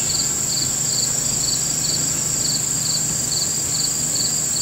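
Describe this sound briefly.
Insect chorus in the woods.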